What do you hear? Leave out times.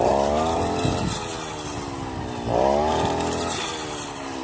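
CG420 two-stroke brush cutter cutting fodder maize.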